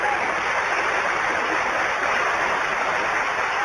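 A large studio audience applauding, steady clapping throughout.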